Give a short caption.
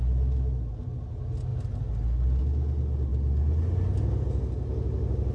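LSX V8 engine of a 1968 Camaro SS heard from inside the cabin while driving, its exhaust through 2.5-inch stainless steel pipes (not straight pipes) giving a deep rumble.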